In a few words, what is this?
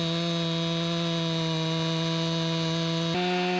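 chainsaw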